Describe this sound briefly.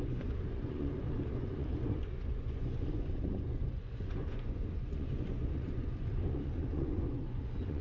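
Wind buffeting the microphone of a camera on a moving bicycle: a steady low rushing noise without breaks.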